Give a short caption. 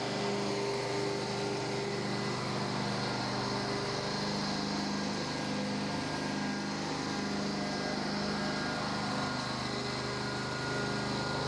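Carpet-cleaning machinery running steadily and loudly, with a faint regular pulse.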